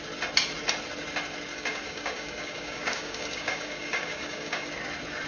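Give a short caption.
Hand-held wooden idiyappam press being squeezed to push finger-millet dough out as noodles, giving a scatter of short sharp clicks and creaks over a steady low hiss.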